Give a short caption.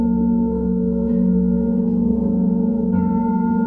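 A Paiste planetary gong played with a mallet, ringing in a steady sustained wash, while crystal alchemy singing bowls are struck with a wand, each adding a new clear ringing tone on top.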